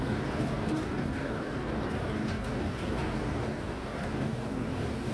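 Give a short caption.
Steady low rumble on board an emergency response and rescue vessel in a storm: the ship's engine hum mixed with wind and heavy sea against the hull, with a few faint rattles.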